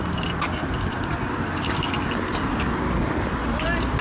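Street noise while walking: a steady low traffic rumble, with scattered light clicks and jingling like keys over it.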